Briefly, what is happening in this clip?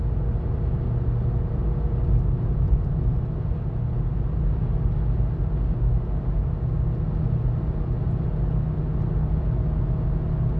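Car interior road noise at highway speed, around 75 to 80 mph: a steady low rumble of tyres and engine with a faint hum, broken by a few light thumps.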